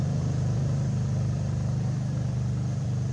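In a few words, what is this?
vehicle engine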